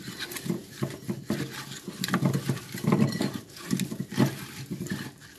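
Hands tossing and rubbing potato chunks dressed in olive oil and lemon juice in a glass bowl: irregular wet squishing and rustling, with scattered light clicks of potato against the glass.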